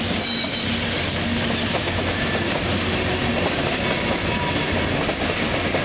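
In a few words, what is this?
freight train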